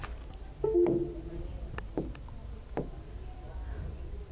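Steady low hum of room tone with a few scattered light knocks and clicks.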